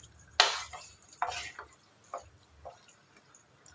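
Wooden spatula stirring soaked basmati rice through watery biryani liquid in a pan. A few wet slaps and splashes are heard: the loudest comes about half a second in, then fainter ones follow at uneven gaps.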